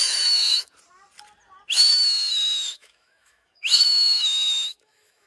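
A person whistling three long, breathy, high whistles, each about a second long with short gaps between. This is a pigeon keeper's whistle to send his pigeons up flying.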